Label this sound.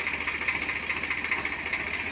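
tractor engine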